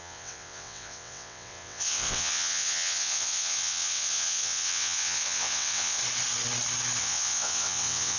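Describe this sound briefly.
Raw chicken pieces going into a hot wok and sizzling.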